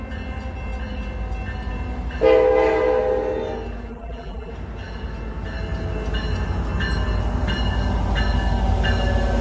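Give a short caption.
Metra commuter train's diesel locomotive approaching and drawing level.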